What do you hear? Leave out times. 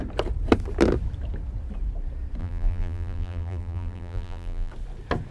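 Steady low rumble of wind and water around an open fishing boat.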